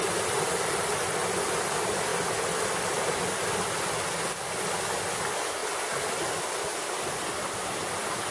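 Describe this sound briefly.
Mountain stream running and splashing over boulders.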